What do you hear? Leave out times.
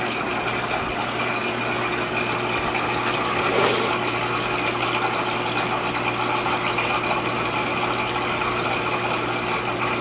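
Aquarium filtration running: a steady wash of moving water with a constant electrical pump hum.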